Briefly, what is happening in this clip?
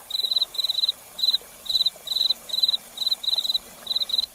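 Cricket chirping.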